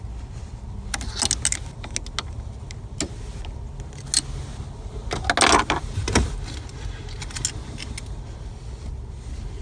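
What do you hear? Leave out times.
Keys jangling on a key ring and scattered sharp clicks and taps.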